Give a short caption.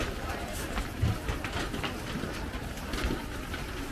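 Indistinct chatter of passers-by over outdoor ambience, with footsteps and two sharp knocks.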